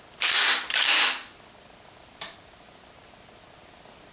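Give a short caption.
Pump-action shotgun being racked.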